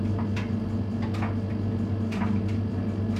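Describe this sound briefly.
Siemens iQ700 front-loading washing machine running: a steady motor hum as the drum turns, with irregular knocks and clicks from the laundry tumbling inside the drum.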